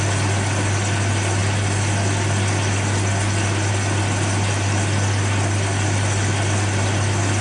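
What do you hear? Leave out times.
Beko WMY 71483 LMB2 washing machine running in its rinse program.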